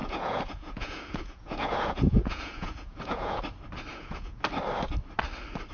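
A runner's footfalls on a path in a quick, even rhythm, with panting breaths coming every second or so.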